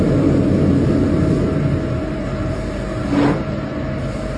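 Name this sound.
potter's wheel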